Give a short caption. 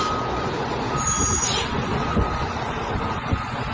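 Heavy rescue fire truck, a Spartan Gladiator/SVI, backing up.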